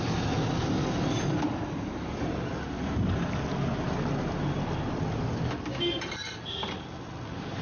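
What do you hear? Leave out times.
Butter dabeli buns sizzling on a hot tawa griddle as they are pressed and heated.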